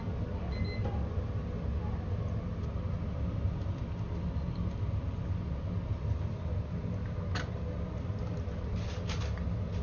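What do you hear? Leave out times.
Steady low rumble of a kitchen with corn dogs frying in a deep fryer of hot oil, broken by scattered light clicks and knocks as the sticks, trays and paper boxes are handled.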